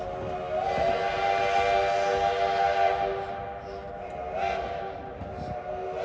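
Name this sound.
steam whistle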